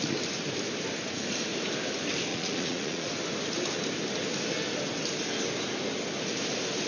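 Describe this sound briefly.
Steady, even murmur of an arena crowd.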